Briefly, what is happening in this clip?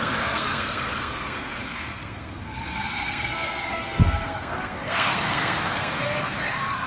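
Drop tower ride in action.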